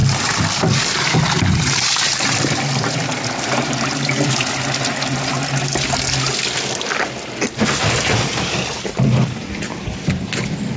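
Spring water pouring from a pipe into a plastic jug, trickling and splashing as the jug fills. A few knocks of handling near the end.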